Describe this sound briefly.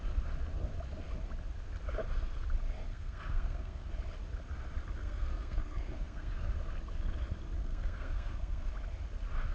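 Kayak paddling: the paddle blades dipping and splashing, with water lapping and dripping around an inflatable kayak, over a steady low rumble.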